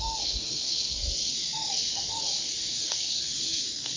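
A steady high-pitched insect chorus pulsing about three times a second, with a few short arched bird calls in pairs near the start and about two seconds in.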